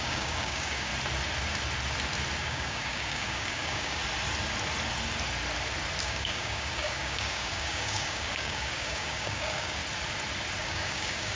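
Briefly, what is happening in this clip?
Onion bhajis deep-frying in hot oil over a low flame: a steady sizzling hiss with a few sharp pops.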